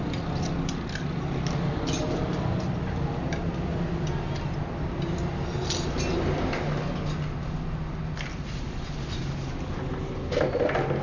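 Glasses and metal utensils clinking again and again over a steady hum of road traffic.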